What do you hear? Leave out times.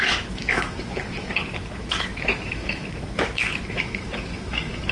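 Mouth sounds of a person eating hot wings.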